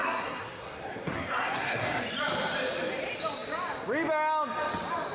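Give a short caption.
Basketball game in a gymnasium: the ball bouncing on the hardwood court among spectators' talk and shouts, with the hall's echo.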